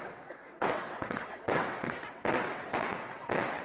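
Aerial fireworks bursting overhead: about six sharp bangs in quick succession, roughly one every half second, each fading out quickly before the next.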